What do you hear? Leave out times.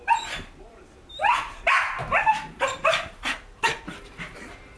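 West Highland white terrier barking at a cat it has seen outside.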